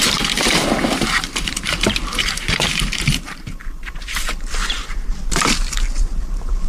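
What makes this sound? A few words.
rustling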